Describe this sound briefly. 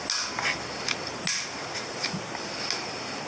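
Sharp mechanical clicks from the plastic trigger group of a Benjamin Wildfire .177 PCP air rifle as it is worked by hand.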